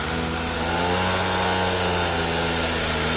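Small mini moto (pocket-bike) engine running under throttle, its note climbing a little in pitch early on and then holding steady as the bike accelerates up a slight rise.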